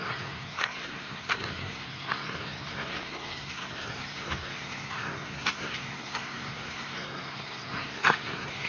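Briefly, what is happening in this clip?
Footsteps on a gravelly dirt forest path: a string of short crunches and sharper clicks over a steady background hiss.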